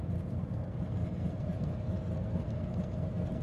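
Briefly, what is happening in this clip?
Steady low rumble of idling engines in a traffic jam of motorcycles, cars and a bus, with a constant hum over it.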